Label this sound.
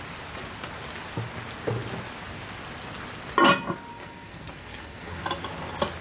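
knife chopping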